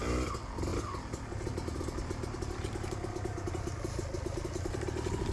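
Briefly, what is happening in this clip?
Trail motorcycle engine revving hard, its pitch rising and falling again and again as it works through the throttle, with rattling and clatter.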